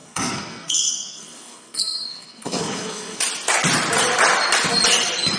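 Basketball bouncing on a gym floor during play, with short high squeaks of sneakers on the court and the echo of a large hall. The sound turns busier and louder a little past halfway.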